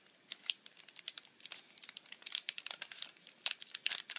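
Wrapping on a bar of soap crinkling and tearing as it is peeled open by hand: a dense, irregular run of sharp crackles that grows busier in the second half.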